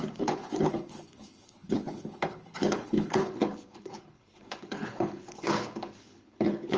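Handling clicks and knocks as a microwave oven's turntable motor has its wire connectors pushed on and is fitted against the oven's sheet-metal base. The sounds come in irregular clusters with short pauses between them.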